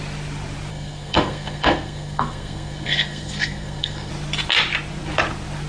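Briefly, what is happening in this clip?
Kitchen clatter: a metal fork knocking and scraping against a ceramic bowl as broccoli is pushed into a plastic container, and dishes being handled. There are about five sharp clinks.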